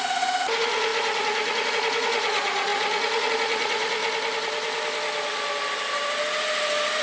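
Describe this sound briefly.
Hand-held power drill boring into wood with a Forstner bit.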